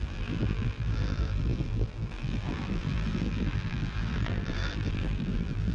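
Wind rushing over the microphone and tyres rolling on wet dirt as a Santa Cruz Hightower mountain bike descends a trail, with frequent small knocks and rattles from the bike over rough ground.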